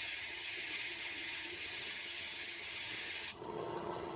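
Compressed-air blow gun hissing steadily as it blows coolant out of the engine's water passages. It cuts off suddenly about three and a half seconds in.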